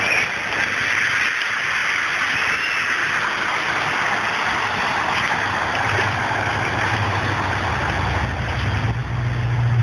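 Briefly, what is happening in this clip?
An engine running steadily.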